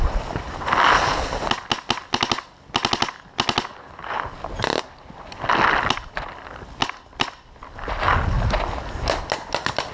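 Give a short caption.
Paintball markers firing: quick volleys of sharp pops, several shots at a time, repeated again and again.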